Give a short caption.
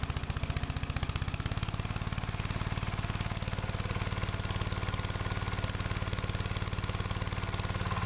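Wheel Horse garden tractor engine running steadily while it drives a cutoff saw with an oversized circular blade spinning, its engine speed stepping up or down a few times. A faint high whine sits above the engine for long stretches.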